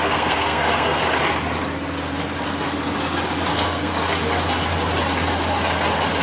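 Compact water-well drilling rig running steadily: a constant low engine drone under a broad mechanical clatter and hiss.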